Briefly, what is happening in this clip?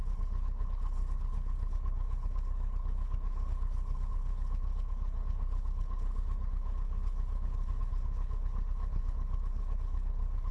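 Piper PA-28-140 Cherokee's four-cylinder Lycoming engine and propeller running steadily at low taxi power, heard from inside the cabin as an even low rumble with a thin steady whine above it.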